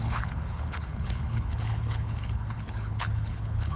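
Footsteps on a dirt path, a scatter of short scuffing steps, over a steady low rumble.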